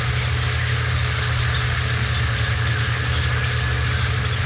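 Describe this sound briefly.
Sliced sweet potatoes frying in hot oil in a pan, a steady sizzle, with a steady low hum underneath.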